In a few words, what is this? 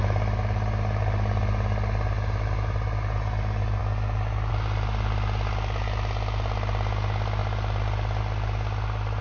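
tractor engine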